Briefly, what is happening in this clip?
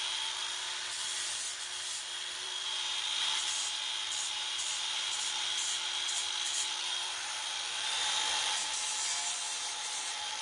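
Cordless DeWalt 20V angle grinder with a 60-grit flap disc running with a steady whine while it sands surface rust off the edge of a mower deck, a rough grinding rasp over the motor.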